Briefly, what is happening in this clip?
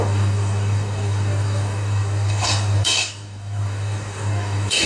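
Slotted metal spatula knocking and scraping against a wok as it spreads a little oil, with a few sharp clanks.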